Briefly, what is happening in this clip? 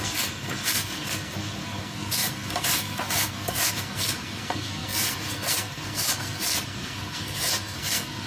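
A cucumber being julienned on a mandoline slicer.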